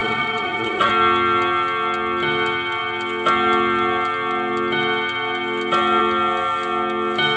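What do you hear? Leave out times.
ODO chiming clock striking the hour on its rod gongs.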